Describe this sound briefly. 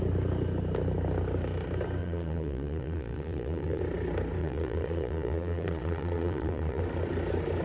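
Helicopter flying low overhead, its rotor beating in a steady rapid pulse over the engine noise.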